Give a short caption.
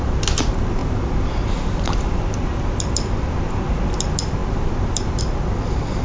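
Computer mouse clicking.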